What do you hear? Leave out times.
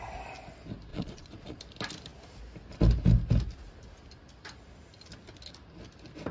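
Metallic clinks and knocks from copper ground wire and a metal ground-rod clamp being handled and worked by hand. They come in three short clusters.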